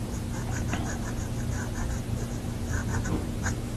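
Soft extra-fine nib of a Pilot Metal Falcon fountain pen scratching faintly across Rhodia paper as a word is written in cursive, in a quick run of short strokes.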